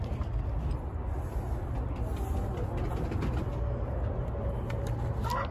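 Soft, low cooing and clucking of chickens in a coop over a steady low rumble; near the end a rooster starts a louder call.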